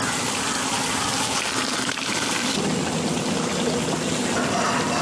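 Guava halwa sizzling and bubbling in ghee in a cooking pan as it thickens, a steady hiss, with one sharp click about two seconds in.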